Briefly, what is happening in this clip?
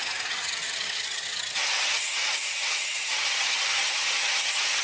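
Electric angle grinder running with a sanding disc pressed against wood, sanding the edge of a wooden panel.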